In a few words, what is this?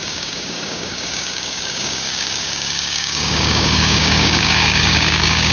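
propeller plane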